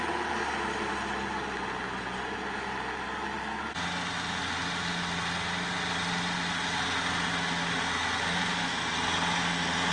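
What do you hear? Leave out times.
Kubota L5018 tractor's diesel engine running steadily under load while it pulls a rotary tiller through the soil. It grows louder as the tractor comes close, fades as it moves away.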